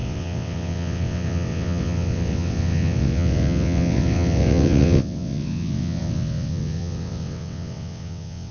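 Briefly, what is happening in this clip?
Steady high-pitched insect chorus in forest.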